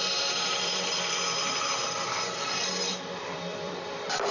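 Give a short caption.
Woodworking tools working wood.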